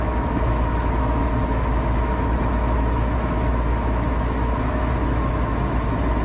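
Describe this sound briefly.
Vehicle driving along at a steady speed.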